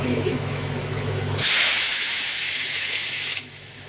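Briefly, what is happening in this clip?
Diced pumpkin frying in hot mustard oil in an aluminium kadai.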